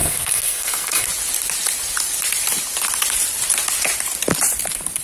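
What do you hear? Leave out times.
Outdoor rural ambience: irregular small crackles and clicks throughout, over a steady high hiss.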